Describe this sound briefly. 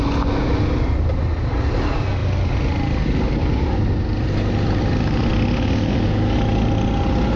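Motorcycle engine running steadily at cruising speed, about 32 km/h, heard from the rider's position, with heavy low wind rumble on the camera microphone. The sound is loud and unbroken.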